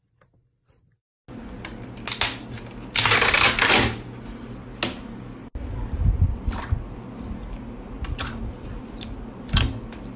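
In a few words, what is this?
slime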